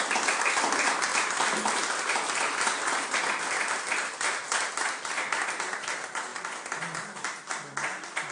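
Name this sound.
applause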